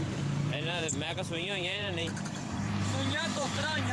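A Beetal goat bleating: one long, wavering call lasting about a second and a half. A low engine hum comes in near the end.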